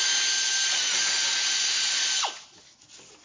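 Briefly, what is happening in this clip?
Pneumatic air ratchet whining as it spins bolts out of steel bumper brackets. It runs in five bursts.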